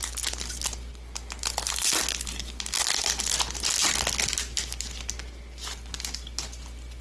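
Foil Digimon Card Game booster pack crinkling as it is handled and torn open, the loudest crackling in the first half, then quieter rustling.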